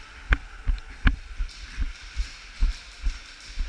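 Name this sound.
footsteps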